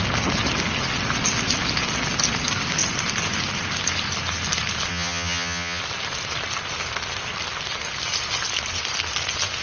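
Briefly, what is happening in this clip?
Thick-cut bacon sizzling in a frying pan over a campfire: a steady hiss full of fine pops.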